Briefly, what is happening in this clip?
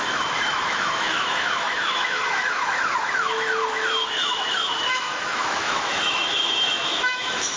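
Emergency vehicle siren in a fast repeating pattern.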